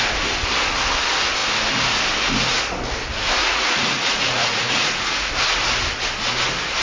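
Hand sanding of a cement-plastered wall: sandpaper or a sanding pad scraped back and forth over the rough surface in continuous strokes, with short breaks about two and a half seconds in and again near the end.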